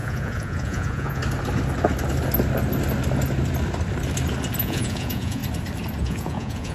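Goats moving and feeding on dry grass and pine litter: scattered light hoof steps and small clicks and rustles, over a steady low hum.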